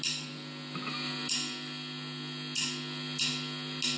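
Steady mains hum from an amplified electric guitar's signal chain, a Stratocaster-style guitar not yet being played, with four sharp clicks spread through it.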